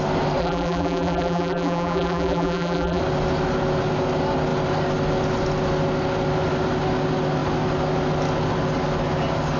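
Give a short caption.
Inside a moving bus at steady speed: engine and tyre noise, a constant low drone with a faint whine above it.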